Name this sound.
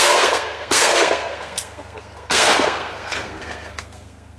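shotgun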